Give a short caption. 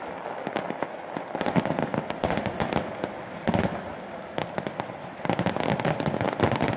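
Fireworks display.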